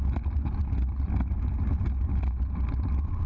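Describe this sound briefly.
Rotax 912 flat-four engine of a P&M Quantum flexwing microlight running steadily with a deep drone, under a rapid, irregular clatter of knocks.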